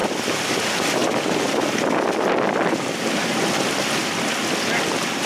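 Wind buffeting the microphone over the rush of water from a boat under way on choppy water, with a louder gust about two seconds in that lasts about a second.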